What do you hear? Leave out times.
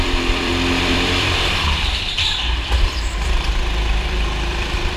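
Racing kart engine running hard, heard from on board, its pitch rising and falling as the kart accelerates and slows through the corners. A few brief high squeals cut through several times.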